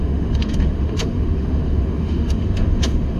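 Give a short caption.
Hi-Lift farm jack being pumped under a Toyota 4Runner.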